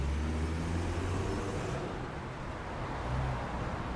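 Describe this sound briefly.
A minibus driving past on the road.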